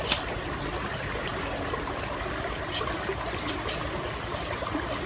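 Campfire burning under roasting meat: a steady hiss with a few sharp crackles and pops.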